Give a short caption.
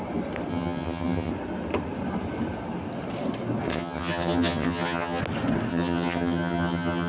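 Candy Smart tumble dryer running with an 8 kg load: the steady rumble of the turning drum and tumbling clothes.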